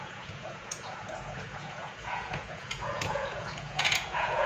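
A few light clicks and knocks from a small SMPS circuit board being handled and turned over on a workbench during desoldering, the loudest cluster about four seconds in.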